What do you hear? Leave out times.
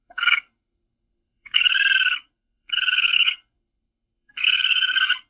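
Asian palm civet (musang pandan) calls, a recording played as a night-hunting lure.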